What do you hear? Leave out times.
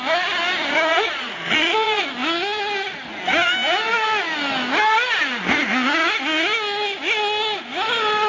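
Traxxas Revo nitro RC monster truck's O.S. glow engine revving up and down over and over as the truck is driven.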